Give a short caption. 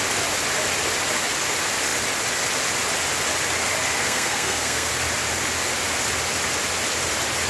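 Heavy tropical rain falling steadily on dense foliage, mixed with the rush of muddy floodwater: an even, unbroken hiss.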